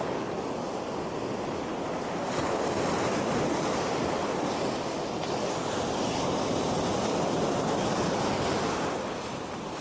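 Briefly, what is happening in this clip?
Ocean surf in the shore break.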